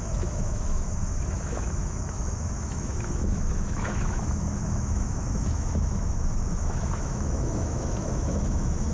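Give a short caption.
Steady low rumble of wind and water on the microphone of a camera riding on the nose of a paddleboard gliding over calm water.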